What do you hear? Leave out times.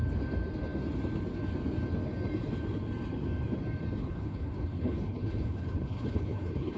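Freight train rolling past.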